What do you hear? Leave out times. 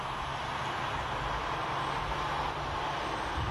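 A heavy truck passing on the road.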